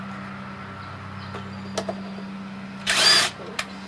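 Cordless drill-driver running in one short burst about three seconds in, driving a screw into a wooden bat-house partition, then starting again at the very end. Light clicks come between the bursts, over a low steady hum.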